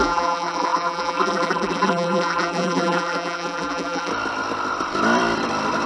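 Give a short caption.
Single-cylinder two-stroke engine of a 2007 KTM 250 XC-W dirt bike being ridden, its pitch rising and falling again and again as the throttle is opened and closed.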